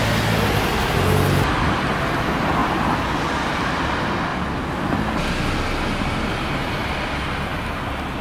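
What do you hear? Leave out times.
Road traffic: steady noise of cars passing on a town street.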